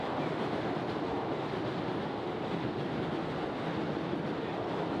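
Steady city street noise at a busy pedestrian crossing: the rumble of traffic and the hubbub of crowds, with no single sound standing out.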